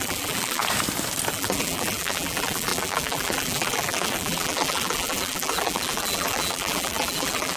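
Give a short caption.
Small campfire crackling as freshly laid wood catches, with sharp, irregular pops.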